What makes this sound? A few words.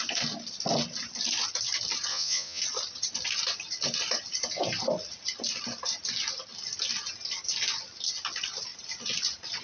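dough mixing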